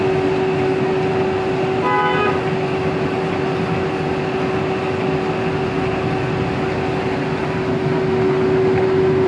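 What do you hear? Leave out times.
Four-colour flexographic printing press running: a steady mechanical drone with a constant hum.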